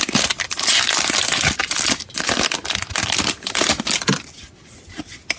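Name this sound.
foil wrapper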